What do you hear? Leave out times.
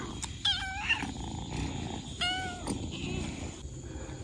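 Kittens mewing.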